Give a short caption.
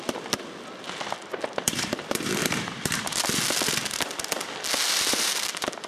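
New Year's Eve crackling fireworks: a dense, unbroken rain of rapid small crackles and pops from crackling stars.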